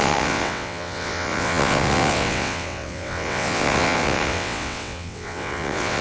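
Small waves breaking and washing up a sandy beach, the surf swelling and falling back about every two seconds.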